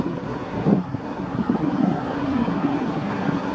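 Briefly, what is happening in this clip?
Boeing 737-800's twin CFM56-7B turbofan engines at takeoff thrust during the takeoff roll: a steady, rumbling rush of jet noise heard from beside the runway.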